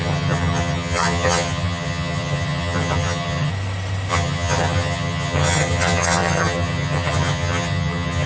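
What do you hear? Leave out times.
Hitachi hydraulic excavator's diesel engine running steadily.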